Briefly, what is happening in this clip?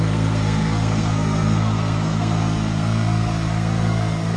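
Motorcycle engine of a Philippine tricycle (motorcycle with sidecar) running loud and steady under load, heard from inside the sidecar, as it labours up a long uphill road.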